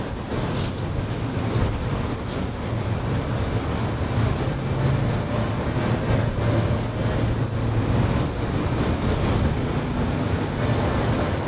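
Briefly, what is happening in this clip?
Restored PCC streetcars running on street tracks: a steady rumble of wheels on the rails and running gear, mixed with city street noise.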